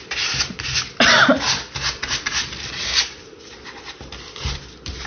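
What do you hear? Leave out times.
Paper pages being handled, rubbed and pressed flat by hand on a table: irregular rustling with light taps and knocks.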